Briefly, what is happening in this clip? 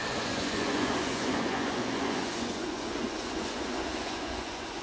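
M250 series Super Rail Cargo electric freight train passing close by.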